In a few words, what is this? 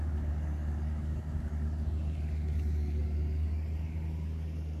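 tractor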